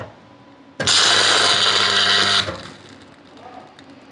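Stud welding gun firing a 19 mm steel shear stud through metal deck sheet onto a steel beam. About a second in, the arc starts with a loud hissing buzz over a steady hum, runs for about a second and a half, and cuts off sharply as the weld is made.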